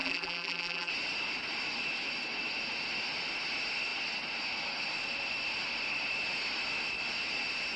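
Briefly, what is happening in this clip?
Rockwell B-1B Lancer's four General Electric F101 turbofans idling with the bomber parked on the ramp: a steady high-pitched turbine whine over a broad rush of exhaust noise.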